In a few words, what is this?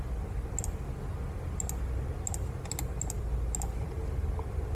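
computer mouse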